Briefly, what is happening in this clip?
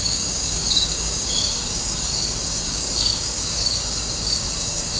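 Steady chorus of insects in grass, shrill and high.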